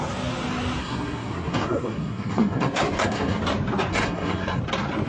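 Roller coaster train rumbling up the last of the lift and creeping over the crest of the drop, with a run of irregular mechanical clicks and clanks from the track and car from about two and a half seconds in.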